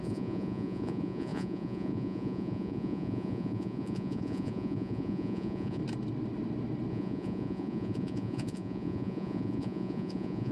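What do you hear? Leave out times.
Steady cabin noise of a jet airliner in flight, a low drone of engines and airflow heard from a window seat.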